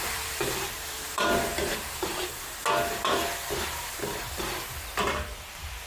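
Stir-frying in a kawali (wok): a spatula stirs and strikes the pan, giving several sharp, ringing clanks, the loudest about one, two and a half and five seconds in, over a light sizzle of the seasoned meat.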